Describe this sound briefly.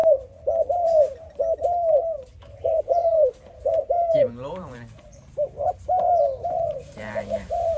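Spotted doves of the Malaysian strain cooing: a long run of quick, repeated coo phrases.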